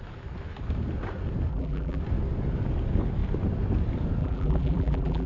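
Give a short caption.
Wind rushing over the microphone of a camera riding on a mountain bike on a dusty dirt trail, with the bike's rattle and a few sharp clicks.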